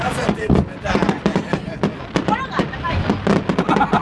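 Aerial fireworks bursting overhead, a quick run of many sharp cracks and pops from large white starburst shells.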